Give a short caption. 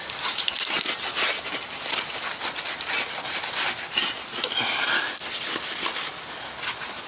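Wet sponge scrubbing a mountain bike's knobby front tyre and fork, heard as short, irregular rubbing and scratching strokes with a few sharper clicks.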